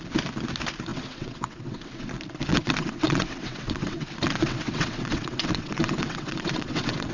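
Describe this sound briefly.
Mountain bike going down a rocky trail: tyres crunching over loose stones and the bike clattering and rattling over rocks, in many irregular sharp knocks, over a steady low rumble of wind on the microphone.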